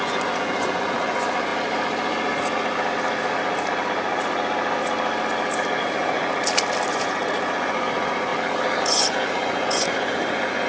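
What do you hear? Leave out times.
Steady drone of the fishing boat's engine running.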